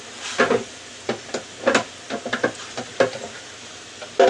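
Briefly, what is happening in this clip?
Irregular plastic clicks and knocks of a countertop blender's jar and lid being handled and fitted onto the base, the motor not yet running.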